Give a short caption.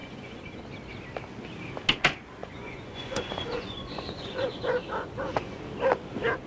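Birds chirping outdoors.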